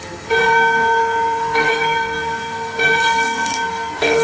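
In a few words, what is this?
wall clock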